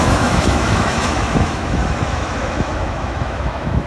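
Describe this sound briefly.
Jet aircraft passing on landing.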